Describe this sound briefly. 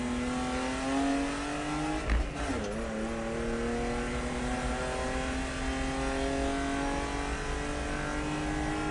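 BMW E36 320i's 2.0-litre straight-six race engine heard on board, pulling hard up a hillclimb. The revs climb and drop over and over through gear changes, with lifts off the throttle for bends.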